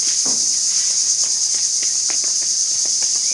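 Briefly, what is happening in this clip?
Steady high-pitched insect chorus, unbroken throughout, with a few faint knocks over it.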